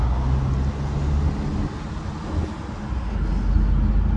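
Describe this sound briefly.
Road and engine noise inside a car cruising on a highway.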